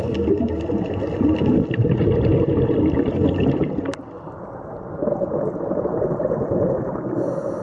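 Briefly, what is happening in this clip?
Underwater sound through a camera housing: a muffled, churning wash of water with gurgling.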